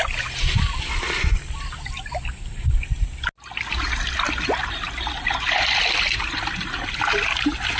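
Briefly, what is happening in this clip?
Shallow muddy ditch water splashing, sloshing and trickling irregularly as hands grope and dig through the mud and water for fish.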